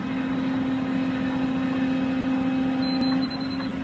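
Volvo excavator's diesel engine running at a steady pitch, a low hum, with a faint high whine near the end.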